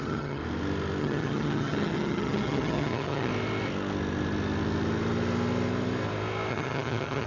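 Motorcycle engine running under acceleration, its pitch climbing slowly, with a brief dip about three seconds in.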